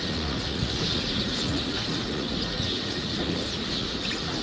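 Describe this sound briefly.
Steady outdoor background noise, a low rumble with an even hiss, with a few faint bird chirps.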